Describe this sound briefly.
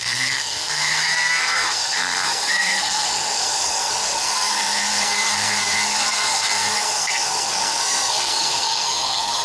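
Electric rotary tool with a small abrasive point grinding the port edges inside a two-stroke motorcycle cylinder bore, chamfering them after boring.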